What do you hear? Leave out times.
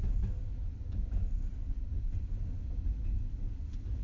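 Steady low rumble of a passenger train carriage rolling along the track, heard from inside the car, with scattered knocks from the wheels on the rails.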